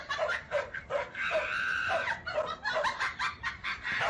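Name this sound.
dog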